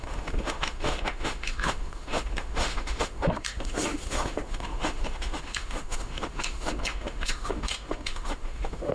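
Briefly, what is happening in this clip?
Close-miked mouth eating sounds: wet chewing, smacking and biting with many sharp clicks, as dark braised pork intestine is eaten.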